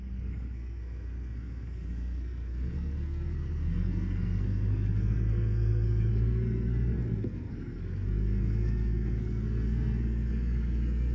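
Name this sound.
axe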